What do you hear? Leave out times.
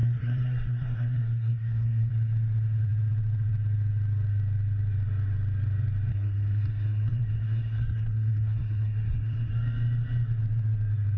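Motorcycle engine running while riding, its pitch rising and falling a little with the throttle, under a heavy steady low rumble.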